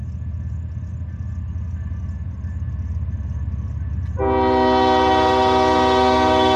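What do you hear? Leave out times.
Norfolk Southern diesel freight locomotive approaching, its engine rumble growing slowly louder.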